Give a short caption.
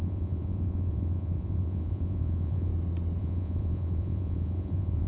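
Steady low drone of a car's engine and tyres on the road, heard from inside the cabin while cruising at highway speed.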